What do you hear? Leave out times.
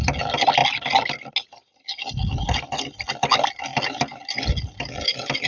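Bar spoon stirring ice in a stainless-steel mixing tin: a fast, continuous clinking and scraping of ice against metal.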